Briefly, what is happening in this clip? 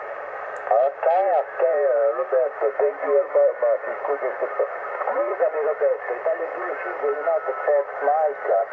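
Lower-sideband voice of another amateur station received on 40 metres through the Bitx40 kit transceiver's upgraded speaker: thin, narrow-band speech over a steady hiss.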